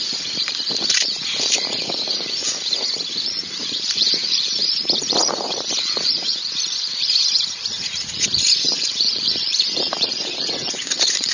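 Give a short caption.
Outdoor field ambience: a steady high-pitched insect drone with birds chirping.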